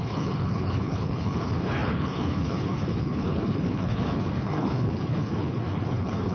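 Triumph T100 865's air-cooled parallel-twin engine running steadily as the bike rides along, a dense low rumble mixed with the rush of air and road noise.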